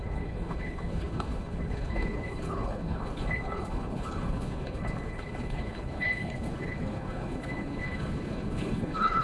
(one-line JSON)
{"title": "Zuoying Station, Kaohsiung City - Walking through the station", "date": "2014-05-21 19:35:00", "description": "Walking in the station hall, Kaohsiung Mass Rapid Transit\nSony PCM D50+ Soundman OKM II", "latitude": "22.69", "longitude": "120.31", "altitude": "12", "timezone": "Asia/Taipei"}